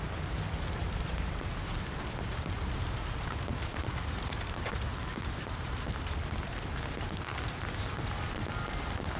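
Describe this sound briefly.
Steady rain falling, with many irregular sharp drip impacts of drops landing close by over a low, steady rumble.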